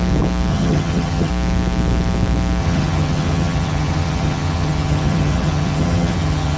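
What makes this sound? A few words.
electrical hum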